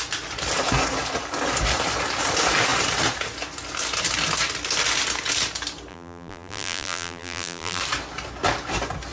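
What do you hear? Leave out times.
Cardboard snack variety-pack box being opened and rummaged through by hand: irregular rustling, tapping and clicking of cardboard and the packs inside, in clusters.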